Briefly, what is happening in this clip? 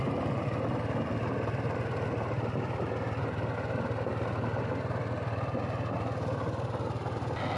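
Single-cylinder diesel engine of a two-wheel power tiller running steadily under load while it drives a rotary tiller through dry soil.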